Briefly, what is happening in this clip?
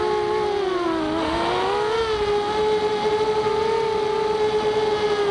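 Motors and propellers of a Walkera Rodeo racing quadcopter whining loudly in flight, picked up by its onboard camera.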